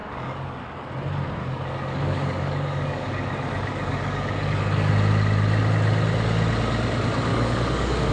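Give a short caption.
Heavy diesel prime movers, a Kenworth and a Scania, hauling race-car transporter trailers past one after another.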